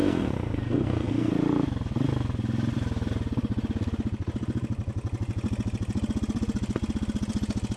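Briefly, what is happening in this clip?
Off-road dirt bike engine running and revving up and down while riding a rough trail, with some rattle from the bike.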